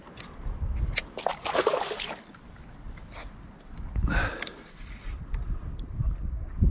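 Water sloshing against the hull of a sit-on-top kayak, with low wind rumble on the microphone, a few short clicks and knocks, and two brief louder swishes about one and a half and four seconds in.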